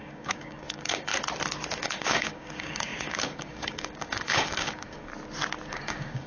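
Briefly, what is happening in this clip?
Foil wrapper of a Yu-Gi-Oh booster pack being torn open and crinkled by hand.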